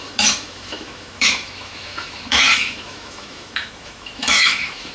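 A metal spoon clinking and scraping against a ceramic bowl as it scoops up beans. There are several separate sharp clinks and short scrapes, with quiet gaps between them.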